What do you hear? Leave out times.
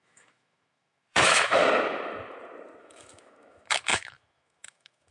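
A single shotgun shot.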